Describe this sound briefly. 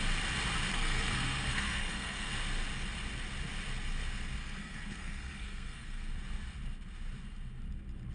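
Dodge pickup truck's engine running under load as the truck drives fast on a dirt road, with a steady rush of wind and tyre noise over a hood-mounted microphone.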